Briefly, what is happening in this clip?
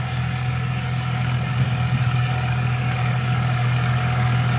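Tractor engine running steadily while it pulls a mini round baler baling straw.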